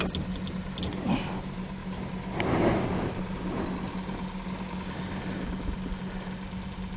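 Steady low motor hum from the jon boat, with light clicks and a brief rustle about two and a half seconds in from handling a freshly caught crappie and its jig.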